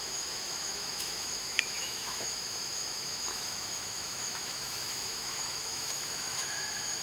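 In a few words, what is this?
insects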